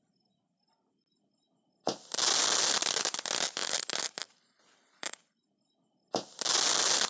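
Ajanta Magic 7 Star ground firework going off in two loud bursts of crackling sparks, each about two seconds long. The first starts about two seconds in and the second near the end, with a single pop between them.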